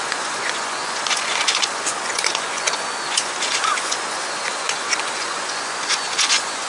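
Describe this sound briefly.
Wild birds calling.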